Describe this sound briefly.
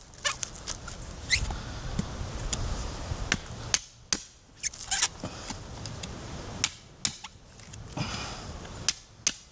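Hammer striking a handmade knife held point-down, driving the blade into an oak branch.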